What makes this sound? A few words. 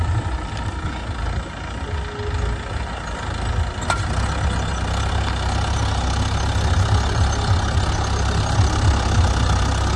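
tractor engine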